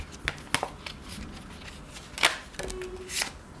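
A deck of Osho Zen tarot cards being shuffled by hand over a marble tabletop: scattered light clicks and taps of cards, with two louder swishes of cards sliding about two and a half and three and a half seconds in.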